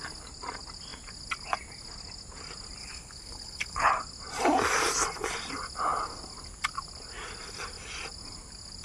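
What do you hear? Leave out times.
Close chewing and mouth-smacking of a man eating fried fish by hand.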